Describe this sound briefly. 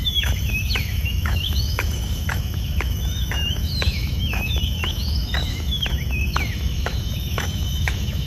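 Birds chirping in short rising and falling calls over a steady, high-pitched insect drone.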